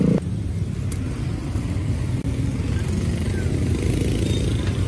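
Low, steady rumble of street traffic. A louder rumble cuts off about half a second in.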